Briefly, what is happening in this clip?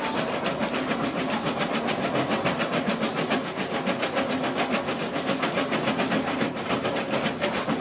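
MB BF120.4 crusher bucket on a Hyundai excavator crushing rubble: a steady, dense rattling clatter of stone as crushed material falls from the bucket, over the drone of the excavator's engine and hydraulics.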